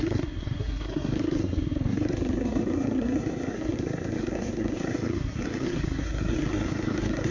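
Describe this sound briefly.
Husqvarna FX 350 dirt bike's single-cylinder four-stroke engine running under throttle on a trail, its pitch rising and falling as the rider works the throttle.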